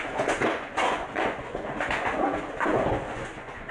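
Plastic packaging crinkling and tearing in a quick run of short rustling bursts as a pack of foam darts is opened by hand.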